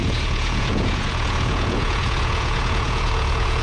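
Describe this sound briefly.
1958 Massey Ferguson 35's 2.5-litre three-cylinder diesel engine running steadily under load as the tractor pulls a two-furrow mounted plough through the soil.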